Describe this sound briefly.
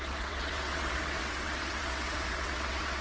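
Chopped leafy greens stir-frying in a hot pan.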